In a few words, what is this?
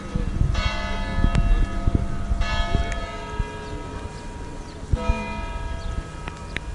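bell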